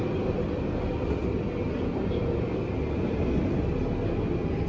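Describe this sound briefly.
Cabin noise inside a moving Songjiang light-rail tram: a steady rumble of its steel wheels running on the rails.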